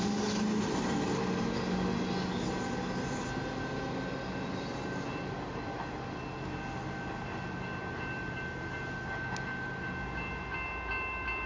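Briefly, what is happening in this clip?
Comeng electric multiple unit running past the platform.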